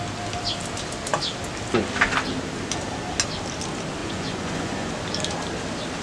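Metal spoon clinking and scraping in a wok of vegetable soup and against a plate while serving it onto rice: a few scattered clinks, a small cluster near the end, over a steady background hiss.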